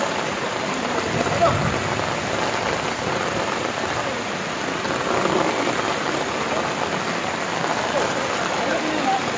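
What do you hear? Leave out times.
Heavy rain falling steadily on the ground, with faint voices now and then.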